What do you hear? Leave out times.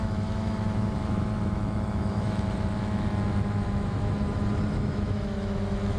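Electric motors and propellers of a camera-carrying drone, heard close from its onboard camera: a steady whine of several tones that slide up and down as the motors change speed.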